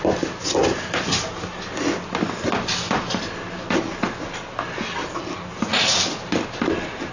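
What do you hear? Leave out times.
Plastic dough tub knocked and rubbed against a wooden cutting board while a sticky pizza dough ball is scraped out of it with a hand scraper: irregular knocks and scraping.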